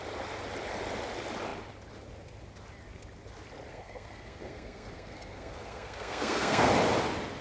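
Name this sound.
ocean waves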